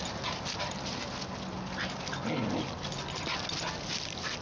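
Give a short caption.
An adult dog and two puppies play-fighting, with a few short dog yips or whimpers.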